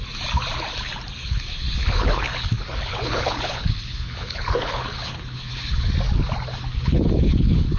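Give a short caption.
Shallow saltwater sloshing and splashing in uneven pulses as someone wades through it, with wind rumbling on the microphone.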